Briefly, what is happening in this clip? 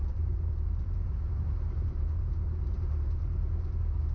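Piper PA-38 Tomahawk's four-cylinder Lycoming O-235 engine and propeller running steadily at low taxiing power, heard from inside the cockpit as a loud, even drone.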